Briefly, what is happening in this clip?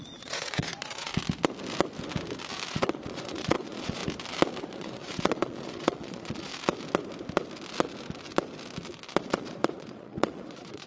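Fireworks display.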